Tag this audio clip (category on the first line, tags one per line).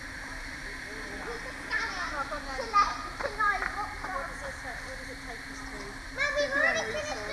Soundscapes > Nature
field-recording
soundscape
raspberry-pi
natural-soundscape
Dendrophone
phenological-recording
modified-soundscape
nature
alice-holt-forest
artistic-intervention
sound-installation
data-to-sound
weather-data